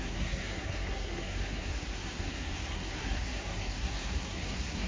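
An engine running at a steady speed: an even low drone with a hiss over it.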